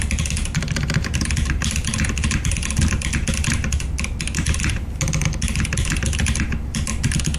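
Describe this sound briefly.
Continuous typing on an aluminium KFE mechanical keyboard with lubed Greetech Black linear switches on 55 g springs, a polycarbonate plate and PBT keycaps.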